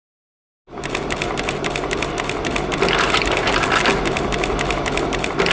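Rapid, irregular clatter of clicks, like keys being typed, starting about a second in.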